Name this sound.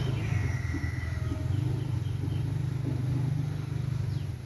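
ambience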